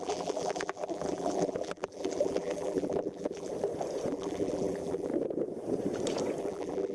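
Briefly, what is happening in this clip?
Choppy water slapping and sloshing against a sea kayak's hull as it is paddled, with wind buffeting the microphone, making a steady noise.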